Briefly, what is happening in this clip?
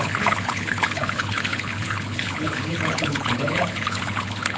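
Water running and trickling steadily, with many small splashes.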